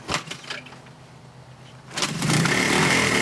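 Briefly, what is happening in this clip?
1982 Honda XR200R's single-cylinder four-stroke engine being kick-started: five short bursts as it is kicked over without catching.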